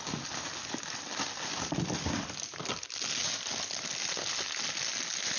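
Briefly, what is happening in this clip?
Clear plastic wrapping crinkling and rustling continuously as hands handle cellophane-wrapped bundles of cosmetic pencils.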